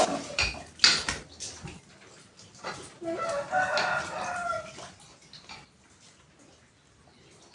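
Two sharp thumps come near the start. Then a rooster crows once, a call lasting about two seconds.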